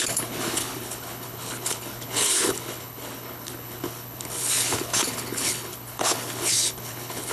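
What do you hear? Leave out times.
Leather glove lace being pulled through the lace holes of a Rawlings Pro Preferred glove during relacing.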